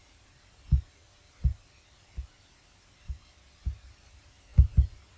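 A series of soft, low thumps at irregular intervals, about one a second, eight in all, over faint background hiss.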